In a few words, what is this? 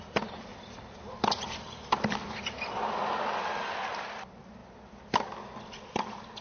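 tennis ball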